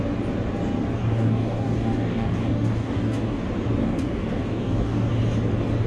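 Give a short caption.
R160B Siemens subway car running on the track, heard from inside the car: a steady low hum from the motors under an even rumble of wheels on rail, with a few faint clicks.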